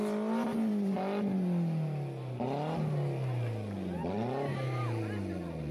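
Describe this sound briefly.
Engine of a Toyota MR2 Spyder revved over and over.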